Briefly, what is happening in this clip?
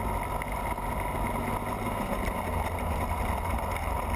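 Racing kart engine running at race pace, heard onboard, its revs rising and falling through the corners, over a heavy low rumble.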